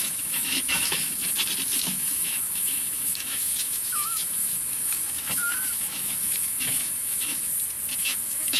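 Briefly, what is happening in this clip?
Kittens scuffling in dry leaves and soil.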